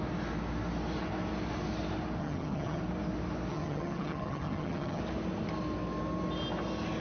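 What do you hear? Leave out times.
JCB backhoe loader's diesel engine running steadily under load while the rear digging arm scoops soil and swings it over a tipper truck, with a few short sharp clicks along the way.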